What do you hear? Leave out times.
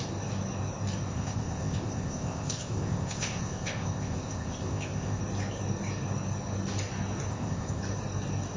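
A steady, high-pitched insect trill over a low steady hum. Occasional faint clicks and taps come from eating by hand from a metal plate.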